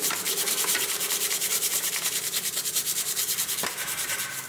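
Steel wool scrubbing a metal part of an old electric drill in soapy water: fast, even back-and-forth rubbing strokes, several a second, which stop shortly before the end.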